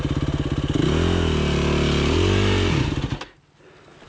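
Yamaha dirt bike engine running at low revs, revved up and down twice, then cutting out abruptly near the end.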